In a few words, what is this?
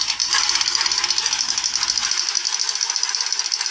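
toy gun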